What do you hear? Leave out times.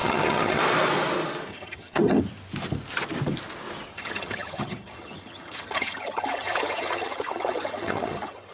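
Canoe being paddled: water sloshing and trickling off the paddle in uneven swells.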